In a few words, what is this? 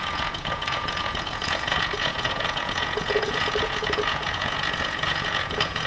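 steam engine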